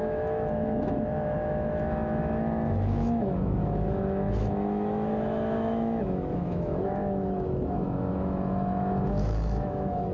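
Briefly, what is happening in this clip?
Mercedes-AMG GT Black Series twin-turbo V8 under hard acceleration on a racing lap.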